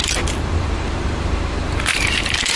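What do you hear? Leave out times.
A car tyre slowly rolling over and crushing toys on asphalt: scattered sharp cracks and crackles over the low rumble of the car.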